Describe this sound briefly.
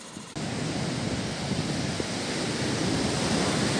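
Rough sea surf breaking on a sandy shore, mixed with wind blowing on the microphone.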